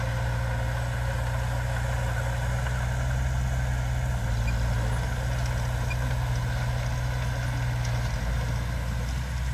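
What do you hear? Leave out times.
Diesel engines of earthmoving machines, a crawler bulldozer and a dump truck, running steadily with a deep low-pitched drone.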